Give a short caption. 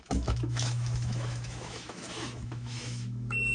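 Clicks of a power plug going into a wall outlet.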